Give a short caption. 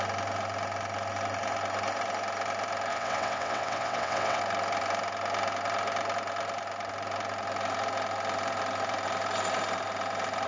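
Metal lathe running steadily while turning a duralumin ball, the cutter swung in an arc on a spherical-turning fixture. A constant motor hum is topped by a thin, steady high-pitched whine.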